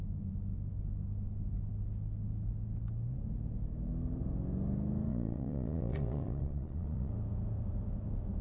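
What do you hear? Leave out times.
BMW F90 M5's twin-turbo V8 through a Capristo valved exhaust with the valves held open, cruising with a steady low drone.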